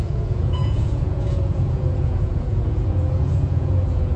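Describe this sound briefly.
Volvo B9TL double-decker bus's 9.4-litre Volvo D9B diesel engine running under way, a steady low rumble with an engine note that rises and falls gently.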